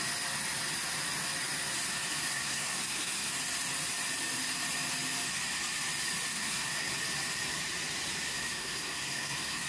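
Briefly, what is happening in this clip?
Sawmill machinery running steadily.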